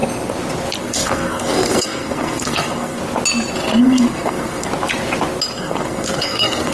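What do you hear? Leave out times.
Spoons and chopsticks clinking and tapping against bowls and dishes during a meal, many short ringing clinks at irregular intervals.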